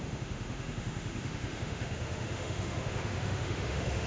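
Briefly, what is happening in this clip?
Honda Astrea Supra X's small single-cylinder four-stroke engine idling steadily after an engine rebuild (oversize piston, new cam chain, gaskets and oil pump), running very smoothly.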